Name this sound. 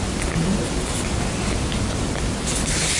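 paper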